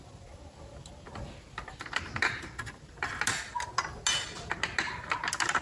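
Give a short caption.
Irregular small clicks and rattles of a die-cast metal model car being handled, its opening doors, bonnet and rear hatch clicking on their hinges.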